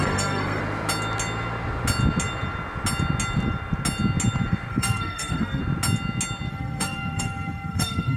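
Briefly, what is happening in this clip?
Level-crossing warning bells ringing in a steady run of sharp metallic strokes with a ringing tone, sounding while the barriers lower to warn of an approaching train.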